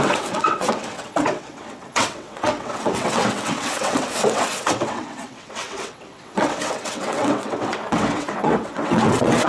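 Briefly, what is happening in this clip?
Cardboard packaging and plastic wrapping rustling and scraping as parts are pulled out of a box.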